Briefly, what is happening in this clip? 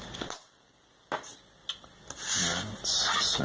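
Paper and card being handled and slid about on a tabletop: rustling and scraping with several sharp clicks.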